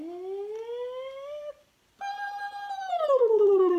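A woman's voice making long playful "ooh" sounds to a baby: first one slow rising glide, then after a short pause a louder, higher one that holds and then slides down.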